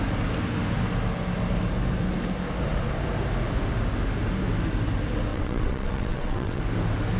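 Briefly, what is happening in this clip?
Steady low rumble with a thin high whine above it.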